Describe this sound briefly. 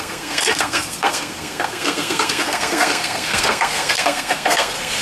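Small metal nuts being spun by hand onto the potentiometer shafts of a guitar amplifier's metal front panel: light, irregular clicks and scrapes of metal on metal.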